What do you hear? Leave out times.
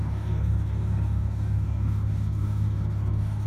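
Cessna 180 Skywagon's Continental O-470 six-cylinder engine and propeller droning steadily in flight, heard from inside the cockpit.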